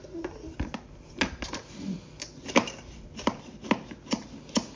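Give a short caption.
Manual plunger milk frother being pumped rapidly through hot milk to make foam.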